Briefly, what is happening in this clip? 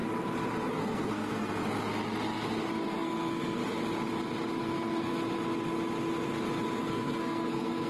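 Tractor engine driving a Celmak stationary silage chopper, running steadily with the hum of the spinning cutter.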